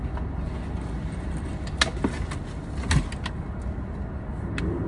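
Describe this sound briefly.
Steady low rumble of a car.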